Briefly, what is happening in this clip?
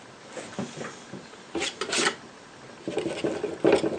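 Painting knife scraping, tapping and clicking against the palette as oil paint is picked up and mixed, in irregular strokes.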